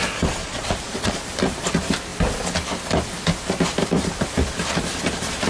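Hands rounding a ball of soft bread dough on a countertop: faint, irregular soft knocks and pats as the dough is pressed and turned against the counter.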